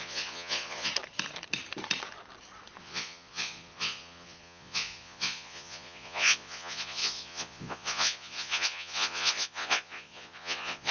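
Crinkling and crackling of something being handled by hand: an irregular run of sharp crackles.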